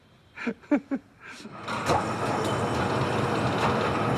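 A man laughs briefly. From about two seconds in, steady machinery noise with a constant whine runs on, typical of machines running in a railway workshop.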